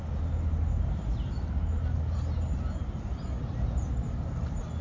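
Steady low rumble of outdoor city ambience, with a few faint, short high chirps.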